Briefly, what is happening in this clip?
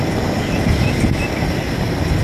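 Open-air ambience.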